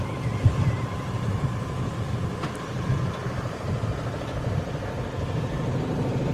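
Small four-cylinder car engine idling under the open bonnet, a steady low hum, with a single light click partway through.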